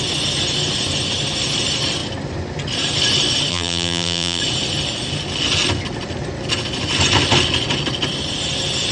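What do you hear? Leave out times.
Metal lathe turning a metal part for a chainsaw cylinder head.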